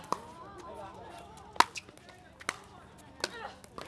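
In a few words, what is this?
pickleball paddle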